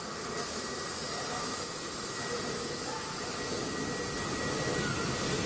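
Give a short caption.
NSW 59 class steam locomotive 5917 standing at the platform, hissing steam steadily, with a thin steady whine over the hiss.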